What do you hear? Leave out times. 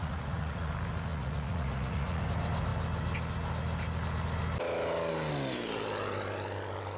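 Single-engine light aircraft's piston engine running steadily.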